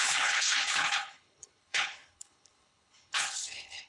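Crisp freshly baked savoury crackers clattering and baking paper crinkling as hands gather them on a baking tray: a rustling scrape for about a second, a sharp tap about two seconds in, then another short rustle near the end.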